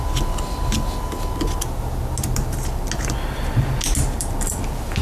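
Small, light clicks and ticks of a hex key working a frame screw out of an Empire Axe 2.0 paintball marker, scattered, with a quicker run of clicks about four seconds in.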